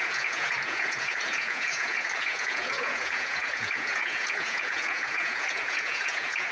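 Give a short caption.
Audience applauding.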